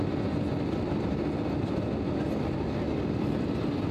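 Steady jet engine and airflow noise inside an Airbus A320's cabin during the climb just after takeoff, with a constant low hum under it.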